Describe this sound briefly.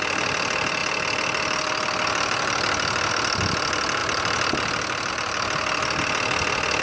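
Caterpillar 3116 six-cylinder turbo diesel running steadily at idle, heard close at the open engine bay, with a high whine that fades in and out.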